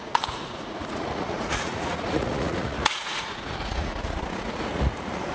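Steady workshop noise with a few sharp metallic clicks and clinks, the clearest about half a second and about two and a half seconds in.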